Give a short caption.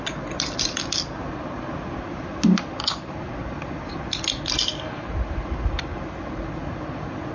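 Wooden pieces of a magnetic fishing game clicking and clacking as painted wooden fish are picked up with the magnet rod and knocked against the wooden tray and each other. Irregular sharp clicks, often several in quick succession.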